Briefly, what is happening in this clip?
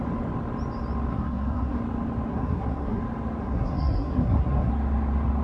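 ACA Screamer S-10 outdoor warning siren sounding its steady alert tone, holding pitch and slowly easing in loudness.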